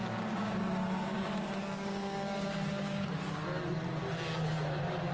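Engines of a field of compact tuner-class race cars running at race speed, several overlapping engine notes rising and falling as the cars pass.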